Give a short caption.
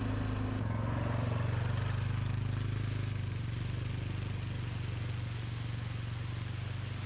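Bulldozer engine running steadily, its note shifting a few times.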